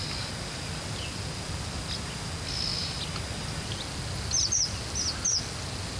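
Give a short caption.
Red avadavat giving thin, high chirps: a few scattered notes.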